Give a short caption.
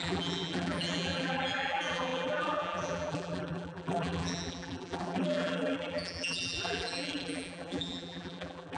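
Basketball bouncing on a hardwood gym floor, with players' voices calling out during play, all echoing in a large hall.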